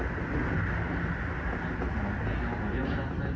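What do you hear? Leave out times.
Keio Line electric train running along the track, heard from inside the front car: a steady rumble of wheels and running gear.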